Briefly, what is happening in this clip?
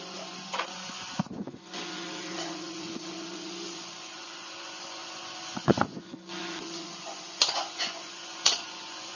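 Pneumatic brad nailer firing again and again at irregular intervals, sharp cracks as it drives brads into pine table legs and finials.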